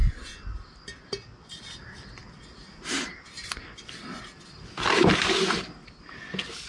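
Handling noises from a chainsaw muffler being turned over in the hands, with a few light clicks and knocks. About five seconds in comes a loud crinkle of plastic parts bags as the muffler is set down on them.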